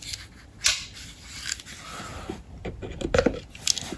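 A Swiss army pocket knife's blade snaps open with one sharp click about a second in, followed by scraping and cutting sounds as the blade works at the packing tape on a cardboard box.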